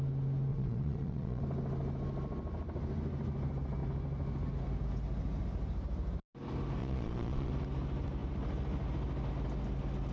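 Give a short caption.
Helicopter cabin noise heard from inside the cockpit: a loud, steady drone of engine and rotor with a strong low hum.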